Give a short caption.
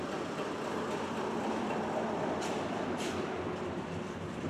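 Class 60 diesel locomotive passing with a train of tank wagons.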